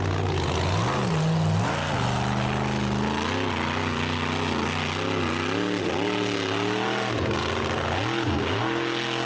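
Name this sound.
truck engine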